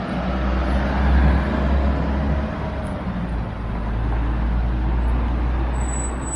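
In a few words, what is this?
engine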